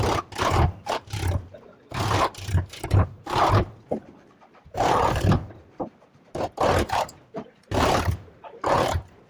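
Wood chisel pushed by hand into the edge of a wooden door, paring out the mortise for a lock: a quick series of rough scraping strokes, about two a second, with short pauses between them.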